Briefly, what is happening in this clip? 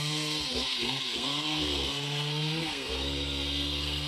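Chainsaw cutting through a log, the engine pitch dipping and recovering as the chain bites, over a steady hiss from the cutting.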